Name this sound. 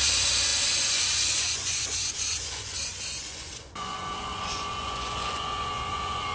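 vacuum pump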